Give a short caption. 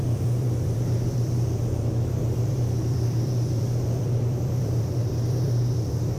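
Paint booth ventilation fans running with a steady low rumble, under the hiss of a compressed-air paint spray gun spraying a car door.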